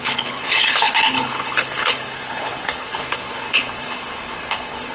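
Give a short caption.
Dark Cancer CH120SF Beyblade spinning on its semi-flat tip in a plastic stadium.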